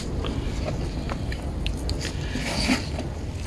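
Fine potting compost crumbled by hand and scattered into a plastic seed tray: faint, scattered crackles and ticks, with one sharper click just after the start.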